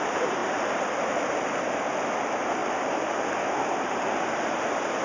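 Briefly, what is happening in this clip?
River whitewater rushing steadily over rocks in rapids and a small cascade.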